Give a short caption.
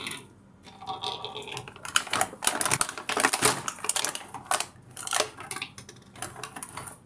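Clear plastic blister packaging crinkling and crackling as small toy fighter jets are pulled out of it, with light clicks and clinks as the toys are set down on a hard tabletop. The sounds come in irregular bursts with short pauses between them.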